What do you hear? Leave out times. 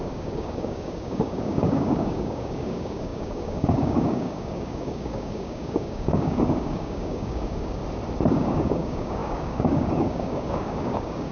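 Fireworks going off.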